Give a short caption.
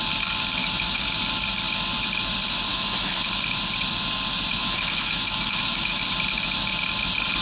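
Areal MD2085 85 MB 2.5-inch hard drive with glass platters spinning with a steady high whine, its heads making soft, irregular seek clicks as it reads data while Windows 95 boots.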